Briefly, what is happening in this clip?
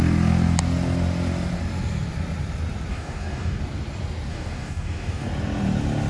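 Road vehicle noise: a steady low rumble.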